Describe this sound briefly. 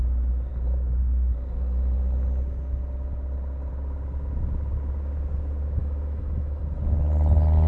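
Modified Mini Cooper R56 John Cooper Works turbocharged four-cylinder with an Akrapovic downpipe, heard from inside the cabin while driving.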